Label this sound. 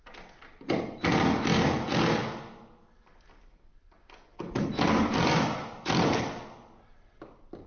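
impact driver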